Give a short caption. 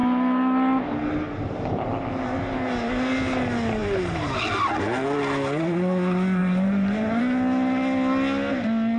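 Toyota Corolla AE86 rally car's 2-litre engine revving hard as the car is driven flat out. The pitch climbs through each gear, drops at the shifts, and swoops down and back up at the lifts and braking.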